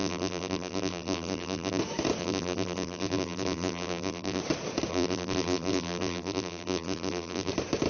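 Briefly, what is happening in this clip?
Aerial fireworks display.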